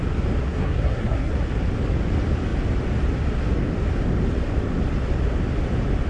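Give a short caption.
Steady wind rush with engine and tyre drone from a 2016 BMW R1200RS motorcycle cruising at road speed on a coarse chip-seal surface, even and unbroken throughout.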